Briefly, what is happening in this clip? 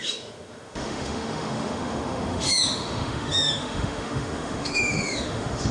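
Rose-ringed parakeets calling: repeated shrill squawks that slide down in pitch, singly and in quick runs.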